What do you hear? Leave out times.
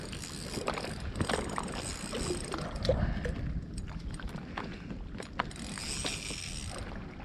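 Daiwa Fuego 3000 LT spinning reel being cranked against a hooked bluefish, with wind on the microphone and water sloshing against rocks.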